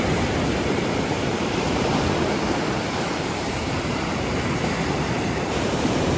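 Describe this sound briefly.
Steady rushing noise with no clear tone or rhythm, shifting abruptly in character a few times.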